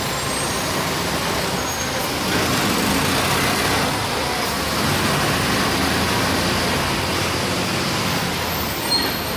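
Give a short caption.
City buses' diesel engines running at a terminal platform, with an air-brake hiss.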